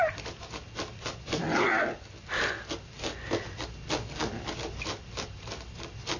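A Boston terrier puppy gives a short whine that falls in pitch right at the start, followed by a run of light, irregular clicks and a few short breathy huffs.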